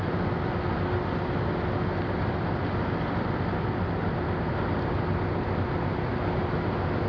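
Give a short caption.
Cummins ISX15 14.9-litre inline-six turbo diesel idling steadily, with an even low drone and a couple of faint steady whines above it.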